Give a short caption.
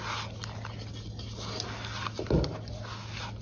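Hands kneading and squishing cookie dough in a plastic mixing bowl, with a few short sharp knocks.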